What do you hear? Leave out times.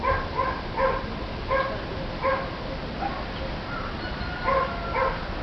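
A dog barking, a run of short barks: about six in quick succession.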